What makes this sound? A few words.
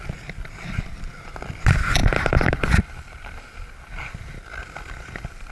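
ice skates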